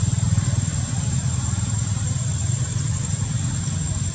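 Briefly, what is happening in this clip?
Low rumble of a distant engine, slowly fading away, over a steady thin high-pitched whine.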